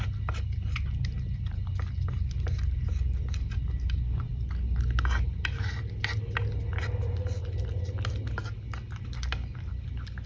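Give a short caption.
A cat chewing dry kibble.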